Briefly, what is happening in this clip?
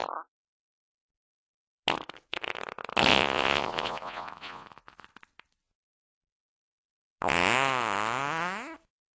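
A string of fart sounds with gliding, wavering pitch, cut together with complete silence between them.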